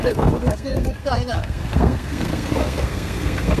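A motorcycle being ridden on a rough dirt road, its running mixed with heavy wind buffeting on the microphone as a steady low rumble. A voice is heard briefly about a second in.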